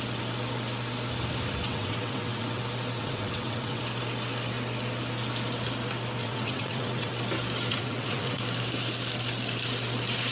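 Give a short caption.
Bone-in pork chops sizzling on a hot ridged grill pan, with green beans frying and charring in a skillet beside them.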